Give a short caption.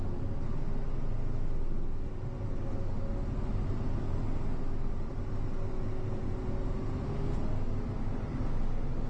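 Vehicle engine running steadily on the move, with a strong low rumble and a faint whine that wavers up and down in pitch.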